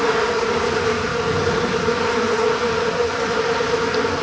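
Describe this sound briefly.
Honeybees buzzing in a steady, slightly wavering hum around an open honeycomb frame as its wax cappings are cut off.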